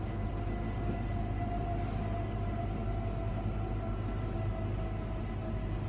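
Newag Impuls 2 electric multiple unit heard from inside a passenger car while running: a steady low rumble with a high electric whine that sinks slightly in pitch.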